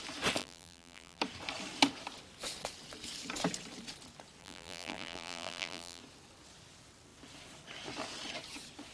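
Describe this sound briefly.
Sewer inspection camera's push cable being pulled back out of the drain line: irregular clicks and knocks over a steady hiss.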